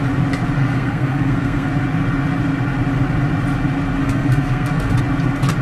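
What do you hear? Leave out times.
Steady low machine hum with scattered light clicks and taps from a knife working on fish on a cutting board.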